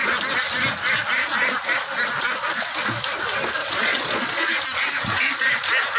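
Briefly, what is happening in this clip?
A large flock of domestic ducks quacking all together, a dense, continuous chorus of rapid overlapping quacks.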